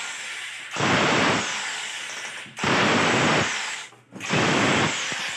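Corded rotary hammer drill boring the pipe hole through a wall, run in four bursts of about a second and a half each, every burst starting loud and fading off.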